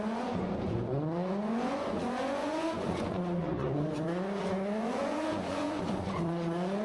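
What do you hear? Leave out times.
A car's engine revving hard up and down again and again while it is drifted, with its tyres screeching.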